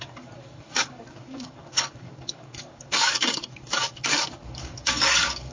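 Metal kitchen tongs clicking and scraping against the inside of a cooking pot while stirring a stew: a quick run of clicks at the start, a few single taps, then longer scraping strokes around the middle.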